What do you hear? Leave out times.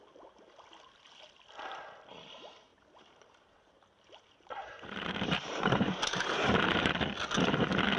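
A spearfisher in a wetsuit crawls over snow and slushy edge ice into a winter river.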